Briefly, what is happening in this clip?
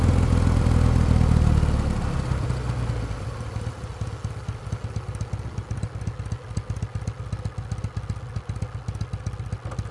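Kawasaki W1 Special vertical-twin motorcycle being ridden, the engine pulling hard, easing off with falling pitch and pulling again.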